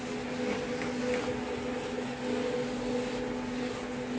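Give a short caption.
Bakery conical dough rounder running: a steady motor hum with two held tones, one low and one higher, and a few faint knocks.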